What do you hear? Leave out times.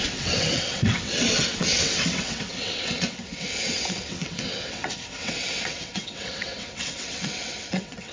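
Porcelain toilet bowl being set down and shifted on a tile floor: irregular scrapes, clinks and knocks as it is worked into place over the flange bolts.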